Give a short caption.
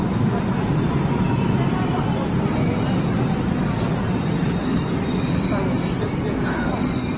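Korail 311000-series electric commuter train running into a station platform and slowing, a dense steady rumble of wheels and running gear that eases gradually.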